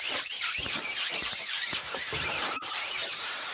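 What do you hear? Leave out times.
Continuous rubbing and hissing of a long carbon fishing pole being slid out, sections running through the hands and over the support.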